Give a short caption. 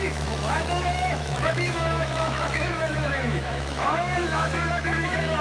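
Tractor engine running hard and steady under load as it drags a disc harrow (tavi) through the dirt. A voice carries loudly over it for the first two-thirds.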